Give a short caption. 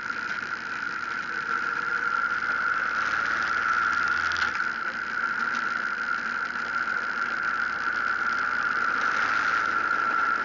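Honda VTX 1800 V-twin motorcycle on the move, its engine mixed with wind and road noise, with a steady high whine throughout.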